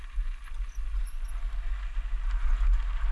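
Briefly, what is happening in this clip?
Mountain bike descending a loose gravel trail: tyres rolling and the bike rattling, with heavy wind buffeting the helmet-mounted camera's microphone.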